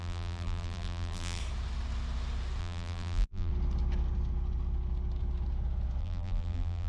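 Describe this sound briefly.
Concrete mixer truck's diesel engine running steadily under load while its drum turns to discharge concrete down the chute.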